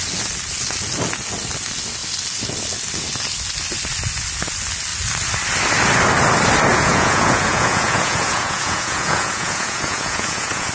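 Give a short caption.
Food sizzling in a metal pan over an open wood fire: a steady frying hiss with scattered crackles and pops.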